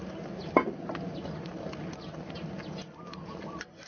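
Hot oil sizzling and crackling around an egg omelette frying in a wok, with one sharp metal clink from the steel spatula under a second in. Birds call in the background.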